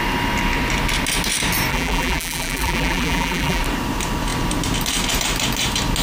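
Light clicks and ticks of small hardware being handled while fitting the seat to a tricycle frame: a quick cluster about a second in, a single tap a little later, and a run of rapid clicks near the end.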